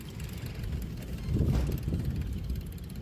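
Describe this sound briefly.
Wind rumbling on a phone's microphone while riding along a street.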